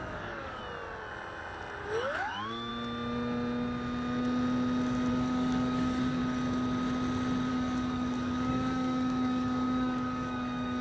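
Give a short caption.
Electric motor and propeller of a 2000 mm Super Skysurfer RC plane, heard through its onboard FPV camera.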